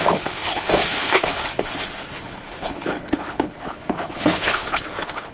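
Plastic carrier bag rustling and things being moved about in a drawer: irregular crinkles and light knocks.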